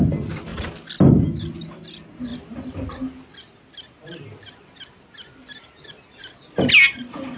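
Bulbul nestlings begging with a run of faint, short, high chirps, about two to three a second, as the red-whiskered bulbul parent arrives to feed them, with a louder bird call about 6.5 seconds in. Near the start there are two loud thumps with a ringing tail.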